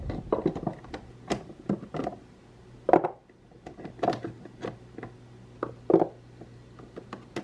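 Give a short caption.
Toy play sink: first a run of light knocks and clatters as carrots are handled in its plastic dish rack and basin.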